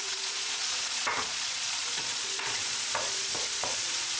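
Diced vegetables and ham sizzling in hot oil in a pan while being stir-fried. A steady frying hiss runs throughout, broken by a handful of sharp scrapes and knocks of the stirring utensil against the pan.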